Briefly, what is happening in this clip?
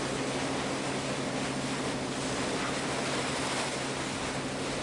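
A boat's engine running at a steady speed, a constant low hum, with the rush of water along the hull.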